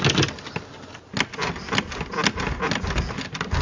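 Rapid, irregular tapping and knocking, several hits a second, with a brief lull about a second in.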